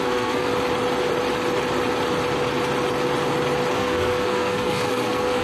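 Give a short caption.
Steady hum of a portable electric cooktop with its cooling fan running, with a constant mid-pitched tone.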